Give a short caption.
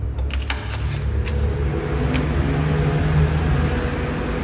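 Steady low rumble of street traffic.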